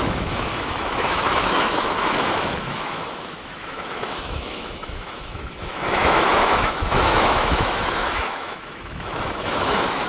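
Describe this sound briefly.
Wind rushing over the microphone while skiing downhill, with the hiss of skis scraping and carving on packed snow swelling in uneven surges with the turns.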